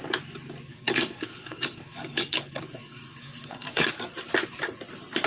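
Irregular clicks and knocks of a screwdriver and screws against a plastic soundbar housing as a speaker driver is screwed in, the loudest knock about three and a half seconds in.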